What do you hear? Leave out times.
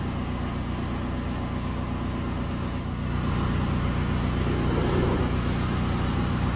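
Steam pressure washer's engine running steadily.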